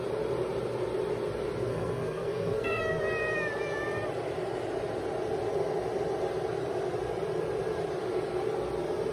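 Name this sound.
cat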